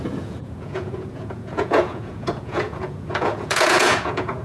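Thin plastic cutlery tray being bent by hand along a knife score so that its edge strip snaps off: faint plastic clicks and handling, then a loud crack about three and a half seconds in as the strip breaks away, followed by a few small clicks.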